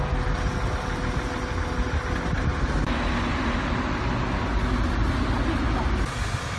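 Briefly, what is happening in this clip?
Truck-mounted crane's diesel engine running steadily, a low continuous hum.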